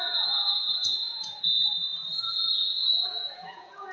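A long, high-pitched steady tone, broken briefly about one and a half seconds in, over the chatter of voices in a large hall.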